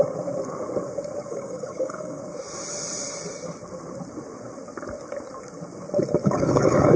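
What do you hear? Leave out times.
Scuba diver's breathing through a regulator, recorded underwater.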